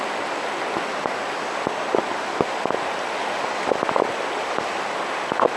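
Steady rush of a river flowing over rock shelves below falls, with scattered light ticks and plinks scattered through it. The sound drops out for a moment at the very start.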